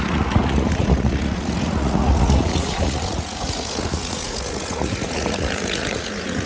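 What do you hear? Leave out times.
Airbus A380's four Rolls-Royce Trent 900 turbofan engines on final approach: a steady jet rumble as the airliner passes low to land.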